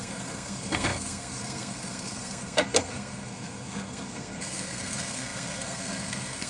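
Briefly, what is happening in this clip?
Steady low kitchen hum.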